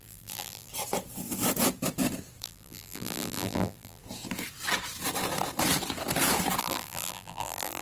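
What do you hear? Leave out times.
A small cardboard box being opened by hand.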